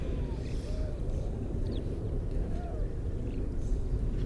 Unnamed Road, Louth, UK - grey seals soundscape ...
grey seals soundscape ... mainly females and pups ... parabolic ... bird call from ... skylark ... dunnock ... mipit ... pied wagtail ... starling ... chaffinch robin ... crow ... all sorts of background noise ...